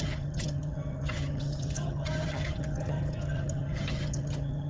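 Spatula working chicken breast into a thick yogurt marinade in a plastic bowl: soft, irregular wet squelches, over a steady low hum.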